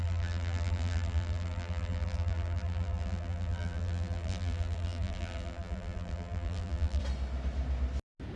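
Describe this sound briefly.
A Union Pacific diesel locomotive runs with a loud, steady low drone.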